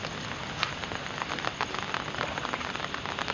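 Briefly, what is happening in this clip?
Rain falling on a wet, puddled street: a steady patter with many small splashes of drops hitting standing water.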